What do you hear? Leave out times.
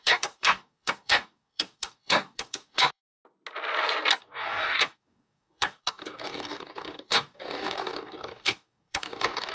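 Small magnetic balls clicking sharply as they snap together, in quick irregular runs.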